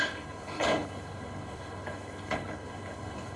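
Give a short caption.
Metal ladle stirring thick curry in an aluminium pressure cooker, knocking against the pot.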